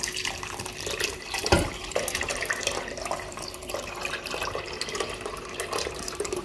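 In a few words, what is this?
pouring milk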